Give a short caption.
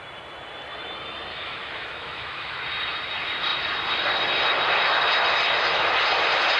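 Airbus A330-200 jet airliner landing close by. Engine noise builds as it approaches and peaks as it passes, with a high fan whine that drops in pitch.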